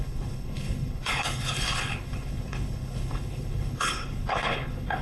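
Metal spoon clinking and scraping against a glass baking dish while tossing air-fried potato and sweet potato cubes: a few separate clinks with quiet gaps, a cluster about a second in and another group in the second half.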